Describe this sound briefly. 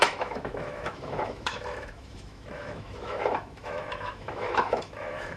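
Irregular clicks, knocks and scraping of a tool working the plastic oil filter housing cap of a BMW N52 engine as the cap is tightened down.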